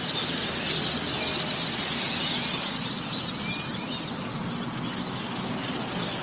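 A large flock of birds calling all at once: many overlapping short, high calls, over a steady wash of traffic noise.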